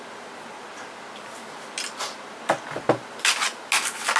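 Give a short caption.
Desk items being handled: a calculator, a phone and a notebook picked up and set down on a wooden desk.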